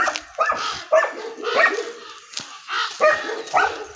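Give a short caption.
An injured raven cawing over and over in short calls while a dog attacks it.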